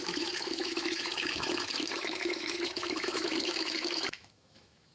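Water from a supply tap pouring in a steady stream into a plastic bucket as it fills, a continuous splashing gush. It cuts off abruptly about four seconds in, leaving only faint background.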